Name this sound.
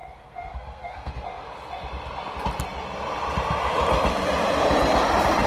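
train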